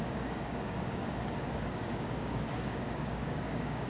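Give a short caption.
Steady low hum inside a Shinkansen carriage standing still at a station platform.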